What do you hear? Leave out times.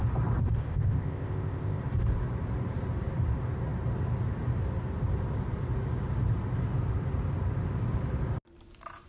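Steady road and engine rumble heard inside a car cruising on a highway.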